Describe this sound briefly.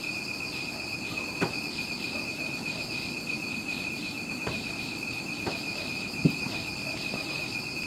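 Crickets trilling steadily in a high, continuous pitch, with a few short clicks scattered over it.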